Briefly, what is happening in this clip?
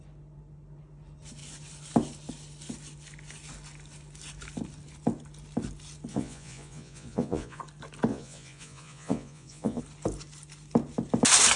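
Wet squishing and slapping of a gloved hand rubbing ginger-garlic paste over raw duck skin in a glass baking dish.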